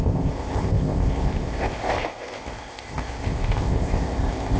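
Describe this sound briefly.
Wind buffeting the microphone over the rumble of mountain bike tyres on a packed gravel trail at speed, with a few sharp rattles from the bike.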